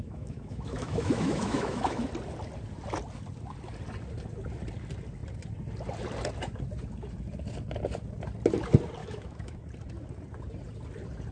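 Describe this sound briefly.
Sea water sloshing and splashing among concrete breakwater blocks over a steady low rumble of wind and sea.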